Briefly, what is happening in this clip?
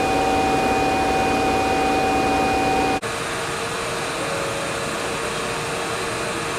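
Osaka Metro 21 series subway train standing at an underground platform.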